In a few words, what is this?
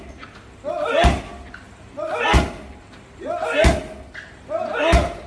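heavy bag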